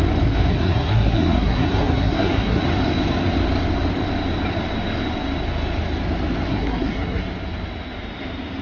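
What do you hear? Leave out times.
Northern Ireland Railways Class 450 'Thumper' diesel-electric multiple unit 8451 pulling away, its diesel engine running with a heavy low rumble. The sound fades steadily as the train draws off.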